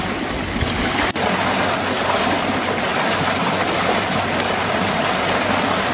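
Water pumped through a Vortex 3 Mark 4 flow form, running steadily as it spills from bowl to bowl and splashes into the tank below; the cascade stirs and oxygenates the water to dissolve the soil activator.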